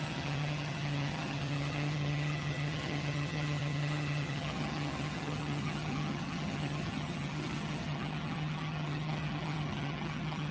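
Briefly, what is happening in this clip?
The 45 kW diesel engine of a sewer jetting machine running steadily at a constant speed with a low hum.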